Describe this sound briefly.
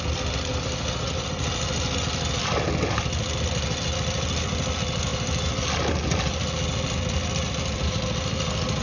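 Small long-tail boat engine running steadily, an even mechanical drone that holds without change.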